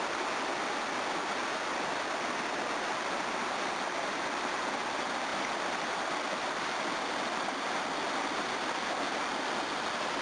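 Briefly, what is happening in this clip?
Waterfall and rocky mountain torrent: water falling and rushing over boulders in a steady, even rush.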